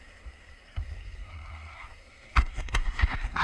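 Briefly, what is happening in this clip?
Outboard motor running slowly at trolling speed, a steady low hum.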